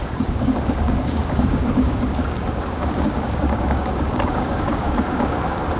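Steady low outdoor rumble picked up by the nest-cam microphone, with a faint click about four seconds in.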